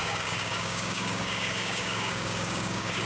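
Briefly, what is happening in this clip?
Small five-to-six-horsepower single-cylinder gasoline engine, fitted in place of the electric motor on a Harbor Freight cement mixer, running steadily at constant speed to turn the drum.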